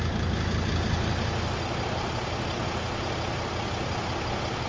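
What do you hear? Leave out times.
Heavy engines idling steadily: a low, even hum with a light hiss over it, and no sudden sounds.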